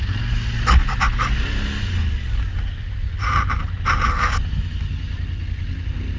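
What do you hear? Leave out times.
Off-road vehicle engine, ATV or side-by-side, running and revving, with scraping and clattering knocks and a constant low rumble.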